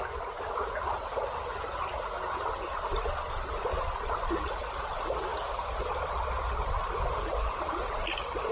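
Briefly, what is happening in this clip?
Small river flowing steadily over shallows, an even babbling water sound, with a few faint short clicks here and there.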